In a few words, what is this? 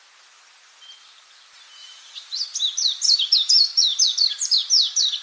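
stream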